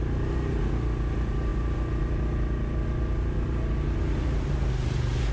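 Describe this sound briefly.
Yamaha Kodiak ATV engine running steadily while riding.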